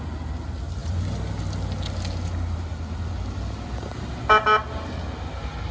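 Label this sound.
car horn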